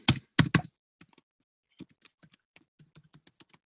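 Typing on a computer keyboard: a few louder key presses in the first second, then faint, irregular keystrokes.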